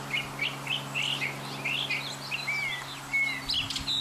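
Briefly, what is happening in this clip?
Northern mockingbird singing: a long run of varied high phrases, each a quick series of repeated notes.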